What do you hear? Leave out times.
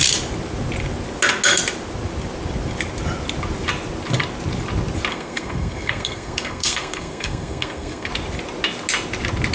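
Light metallic clicks and clinks of a spark plug socket and spark plugs being handled during spark plug removal.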